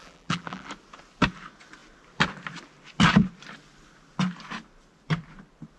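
A hiker's footsteps on a snowy trail, short, uneven steps about one a second.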